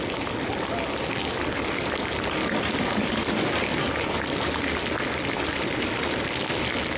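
Stovetop aluminium moka pot gurgling and sputtering as the coffee boils up, a steady hiss full of small pops and crackles that cuts off suddenly just before the end.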